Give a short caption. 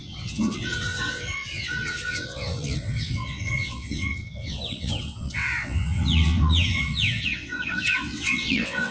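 Small birds chirping and singing, with repeated runs of quick, high falling notes and shorter chirps through the whole stretch.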